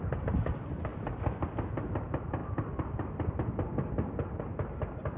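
Fireworks going off: a rapid string of sharp pops and bangs, about six or seven a second, over a steady low rumble.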